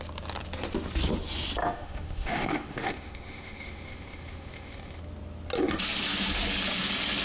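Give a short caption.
Breakfast being made in a kitchen: dry oats and raisins poured into a bowl and a jar clinking.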